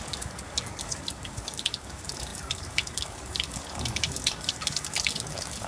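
Dirty water dripping and trickling from a punctured flexitank bag, in quick irregular drops, over a low steady rumble.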